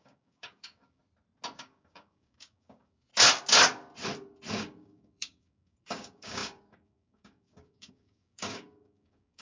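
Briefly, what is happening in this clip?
Milwaukee M12 cordless impact tool hammering in several short bursts with pauses between, loosening the bed-mount bolts on a pickup's frame.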